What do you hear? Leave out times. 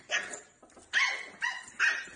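A dog barking and yipping in short, high-pitched calls that come in irregular bunches.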